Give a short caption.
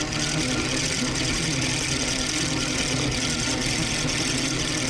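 Spinning reel being cranked steadily as a wobbler lure is retrieved, a continuous faint mechanical whir.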